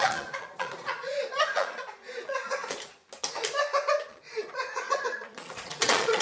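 A young man laughing hard in repeated bouts, with a short lull midway. Sharp clicks and clatters run through it from the empty plastic water bottles he is lying and moving in.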